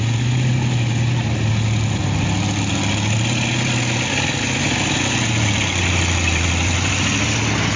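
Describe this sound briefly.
Heavy diesel tanker-truck engines running under load as the trucks crawl through deep mud ruts.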